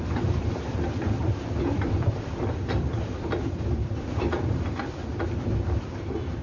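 Swan pedal boat under way: a steady low churning rumble from the pedal drive pushing through the water, with irregular clicks and knocks from the mechanism.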